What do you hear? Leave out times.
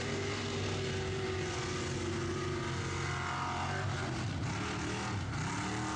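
Engine of a mud-racing pickup truck running at full throttle, its pitch rising and falling as the truck revs through the mud pit.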